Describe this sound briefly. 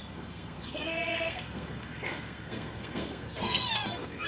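Young kitten mewing, four short high-pitched mews that rise and fall.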